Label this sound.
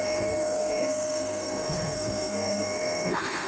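vacuum cleaner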